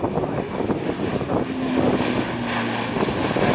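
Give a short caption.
Airbus A400M Atlas's four turboprop engines and propellers running steadily as it flies a banking pass overhead.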